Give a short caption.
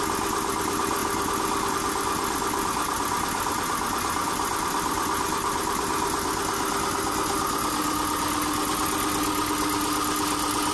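An Earth Fuji 10 hp piston air compressor, with an electric motor belt-driving two twin-cylinder pumps, running steadily under load as it pumps up its tank.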